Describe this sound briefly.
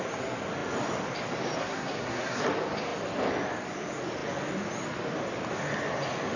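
Several electric RC touring cars with 17.5-turn brushless motors and rubber tyres racing together. Their high motor and gear whines rise and fall in pitch as the cars accelerate and brake, over a steady rushing noise.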